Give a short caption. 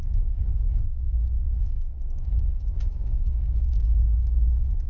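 Steady low rumble of a moving bus, engine and road noise heard from inside the cabin, with a few faint clicks and rattles.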